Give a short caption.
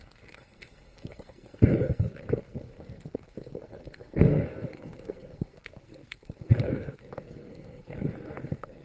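Muffled underwater knocks and thumps at irregular intervals over a wash of water noise, picked up inside a waterproof camera housing as a speared grouper is handled on the spear shaft.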